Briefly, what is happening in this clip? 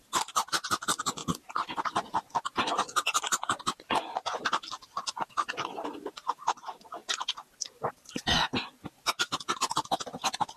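Close-miked chewing of raw red chili peppers and garlic: a dense run of crunches, wet mouth sounds and heavy breaths.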